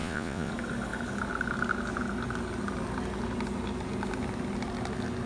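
Thermoplan Mastrena CS2 espresso machine brewing a shot: the pump runs with a steady hum while two thin streams of espresso trickle and sputter into a glass shot glass, the trickling most noticeable in the first half.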